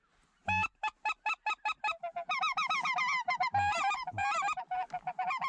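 Mouth-blown goose calls honking, starting about half a second in as a fast, evenly spaced series and then thickening into continuous overlapping gabbling as several callers join, calling to lure passing geese toward the blind.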